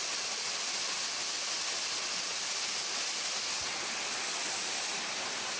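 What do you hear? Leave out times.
Waterfall pouring down a rock face.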